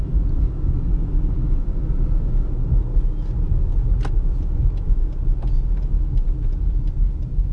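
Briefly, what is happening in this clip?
A car driving.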